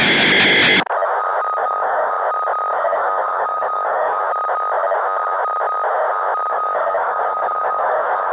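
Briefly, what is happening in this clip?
The GRAW DFM-09 radiosonde's FSK telemetry signal, received near 402 MHz by an RTL-SDR and played as audio through SDR#.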